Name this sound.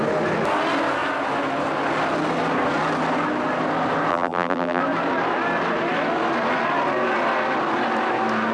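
race car engine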